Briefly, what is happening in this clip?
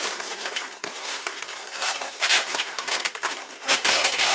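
Latex twisting balloons rubbing and squeaking against each other and against the hands as sections are twisted and pushed into place: a dense, unbroken run of scraping and crackling.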